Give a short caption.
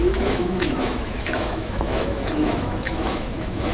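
Close-up chewing and mouth sounds of someone eating millet khichdi by hand, with fingers scraping and gathering food on a steel plate.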